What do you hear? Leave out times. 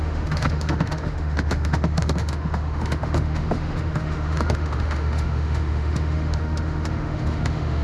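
Small fishing boat's motor running with a steady low drone while underway.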